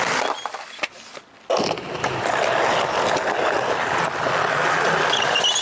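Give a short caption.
Skateboard wheels rolling on rough asphalt in several stretches that cut off abruptly, with sharp clacks of the tail popping and the board landing.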